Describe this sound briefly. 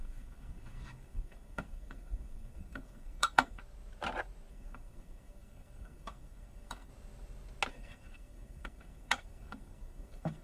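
A metal spoon clinking and scraping against a bowl and a dinner plate while broccoli salad is served: irregular light clicks, a dozen or more, over a faint steady hum.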